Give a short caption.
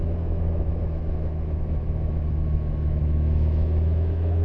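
Motorcycle engine running under way, heard from the rider's seat.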